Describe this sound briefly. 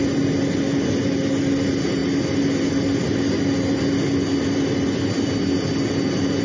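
Airbus A310 airliner running at idle on the ground: a loud, unchanging drone with a constant tone.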